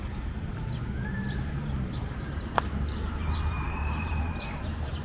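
Street ambience: a low rumble of traffic under a bird chirping over and over in short high notes. A single sharp click comes about two and a half seconds in, and a held whistle-like note about three and a half seconds in.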